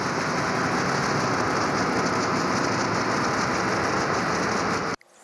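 Loud, steady rushing noise, much like heavy rain, that cuts off suddenly about four and a half seconds in; after it comes much quieter ambience with a faint steady hum.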